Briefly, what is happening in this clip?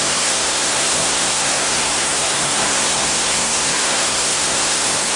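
Rain falling steadily, a dense even wash of noise, with faint voices calling out a few times.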